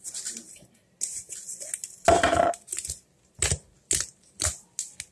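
Pink slime being pressed, slapped and squished by hand on a countertop: sticky smacks and crackly squelches, the loudest a short burst about two seconds in, followed by about four sharper slaps roughly half a second apart.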